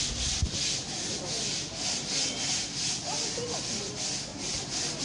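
A high-pitched insect drone that pulses evenly about three times a second, with a single low thump just under half a second in.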